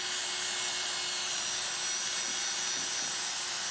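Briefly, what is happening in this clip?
Oster Classic 76 electric hair clipper with a number one blade running with a steady hum as it cuts and tapers short hair at the nape and around the ear.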